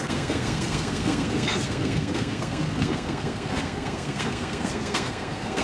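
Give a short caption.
Narrow-gauge steam train (kkStB U 298.102 and its coaches on 760 mm track) running, heard from a carriage window: a steady rumble and clatter of wheels on the rails.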